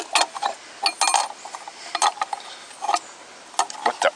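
Irregular metal clicks and clinks, about a dozen sharp taps, from a 12-inch Beaver Blade saw-chain disc being turned and pressed by hand onto a DR walk-behind string trimmer's spindle, which it is not seating fully down on.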